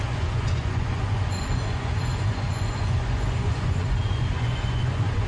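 Steady low hum over a continuous rumbling noise, unchanging throughout.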